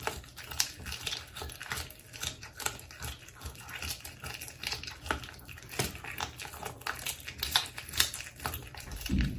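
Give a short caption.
A cat chewing a raw duck foot: a steady run of small crunches and clicks as it gnaws at the foot, with three dull thumps spread through.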